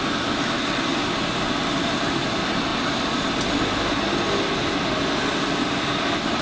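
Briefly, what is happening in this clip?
A loud, steady mechanical drone with a faint hum, unchanging throughout.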